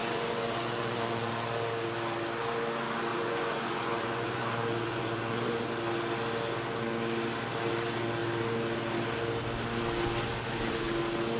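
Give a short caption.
Toro TimeCutter MyRide 54-inch zero-turn mower running with its blades cutting field grass as it drives up, passes close by and moves away.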